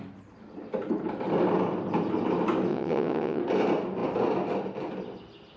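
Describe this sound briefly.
Swivel casters of a wooden-platform dolly carrying a John Deere 54-inch snow thrower, rolling across a garage floor.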